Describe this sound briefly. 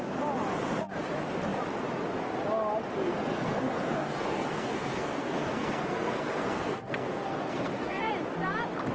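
Whitewater rapid rushing loudly around a raft in a narrow rock canyon, heard from aboard the raft. People on board shout a few times.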